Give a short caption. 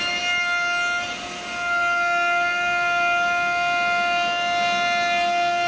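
Handheld electric router running at high speed with a steady high whine while its bit cuts into a white board.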